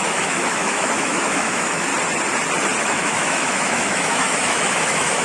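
Waterfall water pouring and splashing close onto the microphone, a loud, steady rush of falling water.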